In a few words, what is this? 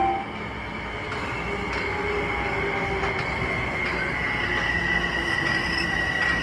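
commuter train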